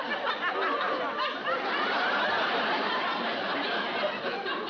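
A studio audience laughing, many voices at once in one long laugh that eases slightly near the end.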